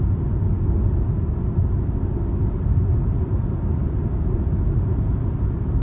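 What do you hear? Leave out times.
A car driving on the road: a steady low rumble of engine and tyre noise.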